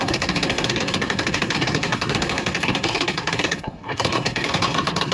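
Rapid ratcheting clicks from the sailboat's halyard hardware as the mainsail halyard is hauled in by hand, hoisting the main to its first reef. The clicking runs in two spells with a short break about three and a half seconds in.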